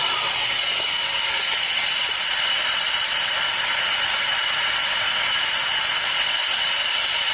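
Air-fed cavity wax spray gun with a long wand spraying Dinitrol wax inside a car's box-section chassis leg: a steady, loud hiss of air and atomised wax.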